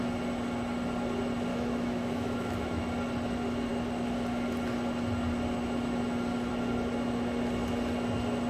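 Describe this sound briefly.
Automatic bottle labeling machine and its conveyor running: a steady motor hum with one strong low tone and fainter high whines.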